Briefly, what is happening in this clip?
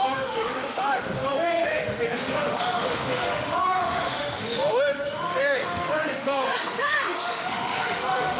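Youth basketball game in a school gym: a basketball bouncing on the hardwood floor among the voices of players and spectators, echoing in the large hall.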